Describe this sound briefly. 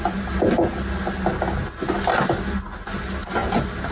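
Cardboard box and paper insert being handled during an unboxing: a few scattered light rustles and taps.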